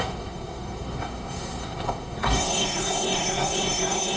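Stepper motors on a Proxxon MF70 mini mill's CNC conversion, driven by an Arduino with a grbl shield, jogging the axes 5 mm. They start with a click about two and a half seconds in, then give a steady, even whine of several pitches. A couple of keyboard clicks come at the start.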